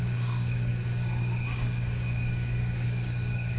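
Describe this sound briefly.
A steady low machine hum, like a motor running nearby, with a faint steady high whine above it.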